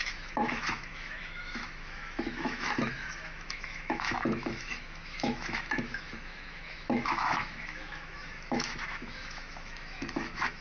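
Wooden pestle knocking in a wooden mortar and a metal spoon tossing shredded green papaya salad, in irregular knocks and light clinks about once a second.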